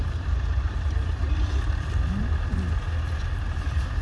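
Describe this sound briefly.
Massey Ferguson 35 tractor engine running steadily under load while pulling a two-furrow mounted plough through the soil.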